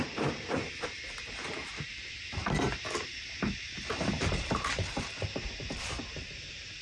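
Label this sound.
tapping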